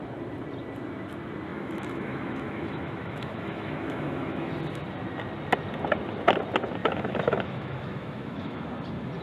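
A cat chewing food from a foam takeaway box, with a quick run of sharp crunching clicks about five and a half to seven and a half seconds in. Underneath is a steady low rumble of a distant engine.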